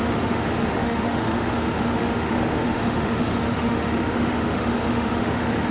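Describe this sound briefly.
KiHa E130-500 series diesel railcar's engine running with a steady drone as the train rolls slowly in toward the platform.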